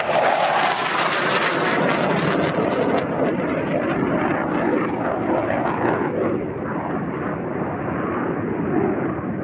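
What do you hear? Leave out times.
MiG-21UM two-seat jet fighter's turbojet giving loud jet noise as the aircraft passes low and pulls up into a steep climb.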